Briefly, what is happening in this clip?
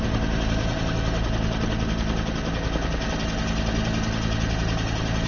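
Helicopter in flight heard from inside the cabin with the door open: a rapid, steady rotor beat under a constant turbine whine made of several steady tones, with rushing air.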